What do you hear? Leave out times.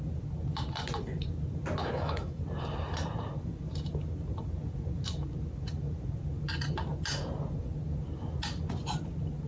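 Irregular small clicks and short scrapes of a screw being turned in by hand with a screwdriver into a prop's support pole, over a faint steady low hum.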